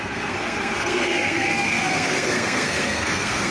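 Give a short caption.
Freight train of tank wagons approaching and running through at speed.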